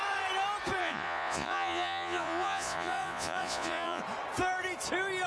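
A television play-by-play commentator calling a touchdown in a raised, excited voice, over steady stadium crowd noise.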